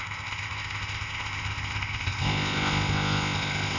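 Sand buggy engine running while the buggy drives over the dunes, with a steady rush of noise over it. About two seconds in, a click, and the engine note becomes much louder and deeper.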